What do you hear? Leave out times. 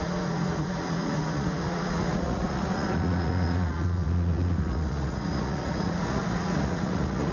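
A 3DX8 RC flying wing's motor and propeller, heard from the onboard camera in flight: a steady buzz with a high whine on top, rising and falling in pitch several times.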